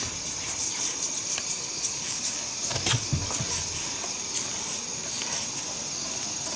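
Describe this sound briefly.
Brush strokes rubbing on rough wooden wall boards while red paint goes on, over steady chirping of insects.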